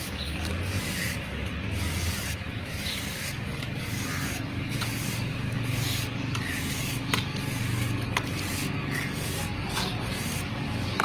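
Knife blade scraping the face of a dry white cement block in repeated strokes about once a second, with shaved powder and crumbs falling into a basin of water. A low steady drone runs underneath.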